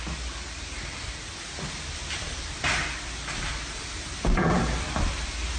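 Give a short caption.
A few separate knocks and clunks over a low steady hum.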